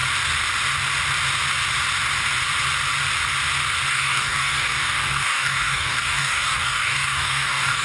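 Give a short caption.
Steady rush of wind and engine drone from a Pipistrel Virus ultralight in level cruise, heard through a camera mounted outside on the airframe. The sound holds constant, a loud airy hiss over a low hum.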